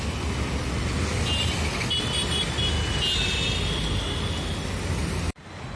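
Road traffic passing: a steady rumble of motorcycles and cars. A high-pitched vehicle horn toots several times in short blasts in the middle, the last one longer and fainter.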